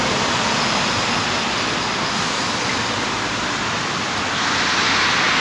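Steady rushing noise of riding along on a mobility scooter, mostly wind on the microphone, with no distinct events; it grows a little louder near the end.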